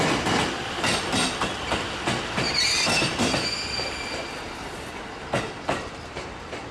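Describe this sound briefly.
JR East E257 series 5000-subseries electric train passing close by, its wheels clicking rapidly over the rail joints with brief high squeals now and then.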